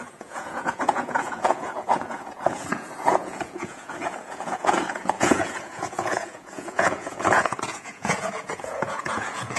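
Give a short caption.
Continuous rustling, scraping and clicking as a studio microphone shock mount and its packaging are handled.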